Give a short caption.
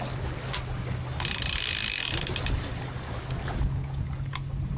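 Conventional trolling reel on a big-game fishing rod being worked by hand, its gears and ratchet clicking.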